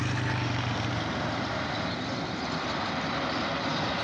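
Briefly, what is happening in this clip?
Heavy trucks driving past on a dirt road.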